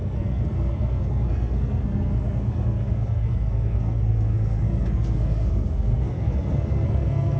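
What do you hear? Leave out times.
Peterbilt 579 semi truck driving at steady speed: a continuous low engine and road rumble.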